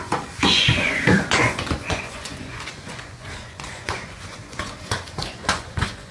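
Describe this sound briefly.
Light wooden knocks and taps of toddlers climbing on a wooden climbing triangle and its slide ramp.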